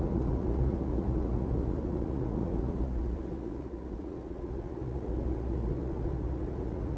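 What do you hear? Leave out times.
Road and drivetrain noise inside the cabin of a Lexus RX 450h hybrid SUV driving in traffic.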